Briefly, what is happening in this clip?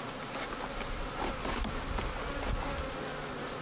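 Honey bees buzzing around an open hive. Chickens call over it.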